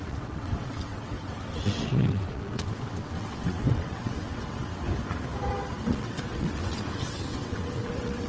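Steady hiss of a gas-fired yakitori grill with chicken skewers sizzling on it. There are a few light clicks as skewers are handled, and short louder hisses about two seconds in and again past seven seconds.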